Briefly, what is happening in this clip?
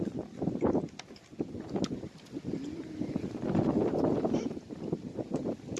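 Wind buffeting a phone microphone in irregular gusts, with a few handling clicks and faint voices in the background.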